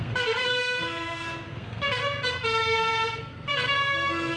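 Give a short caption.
Basuri telolet horn on an Aria Surya Trans coach playing a fast multi-note tune on its air horns.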